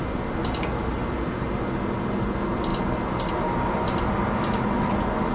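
Computer mouse clicking: about half a dozen faint, separate clicks, most of them close together in the second half, over a steady low background hum.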